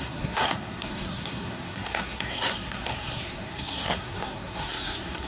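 Loose old bricks knocking and clicking against one another as they are picked up and handled: irregular sharp knocks, one every half second to second. Small birds chirp faintly in the background.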